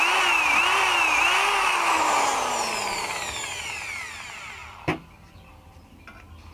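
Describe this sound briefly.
Electric drill boring through a steel bar clamped in a vise, in two long runs.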